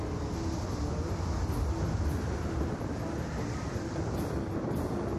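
Storm wind around a tornado: a steady, loud low rumble with a rushing hiss over it.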